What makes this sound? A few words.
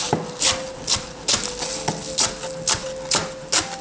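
knife chopping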